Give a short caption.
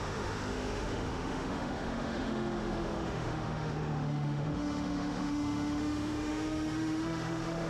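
Race car engine lapping a short oval under power. Its pitch climbs slowly along each straight, falls away off the throttle into the turns.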